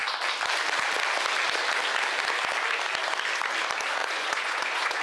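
Loud, steady applause from an audience clapping.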